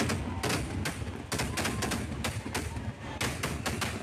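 Fireworks going off close by: a rapid, irregular string of loud bangs, several a second at times.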